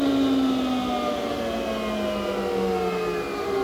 in the metro
captation : C411 PP AKG Vibration Pickup on the Window / Zoom H4n